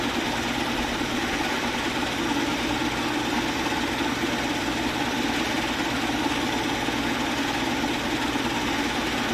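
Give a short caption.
Film projector running with a steady, even mechanical whir that does not change.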